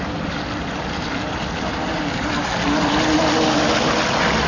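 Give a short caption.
Wind on the microphone in gusts over water, with the faint, steady whine of a small RC hydrofoil boat's electric outrunner motor running out on the water.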